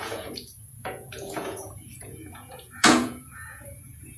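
Wooden spoon stirring thin sambar in an aluminium pot: irregular soft scraping and sloshing, with one sharper knock about three seconds in as the spoon is left resting against the pot.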